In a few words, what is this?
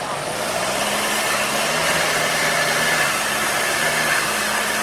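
ute engine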